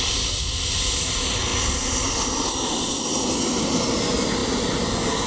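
Small jet engine of a radio-controlled scale model of an Aero L-39 Albatros, whining steadily over a strong hiss as the model taxis past.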